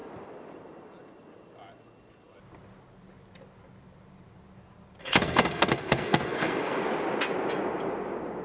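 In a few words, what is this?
grenade launcher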